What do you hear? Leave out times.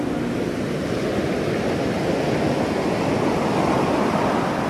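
Ocean surf washing onto a beach.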